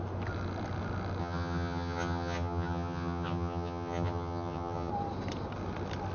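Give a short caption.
A calico cat chewing food, with faint irregular clicks of its teeth and mouth, over a steady low rumble.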